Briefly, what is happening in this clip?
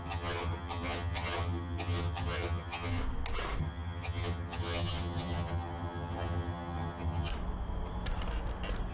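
Light, irregular clicks and rattles of plastic LEGO Technic parts as the truck model is handled, with its cab tilted forward.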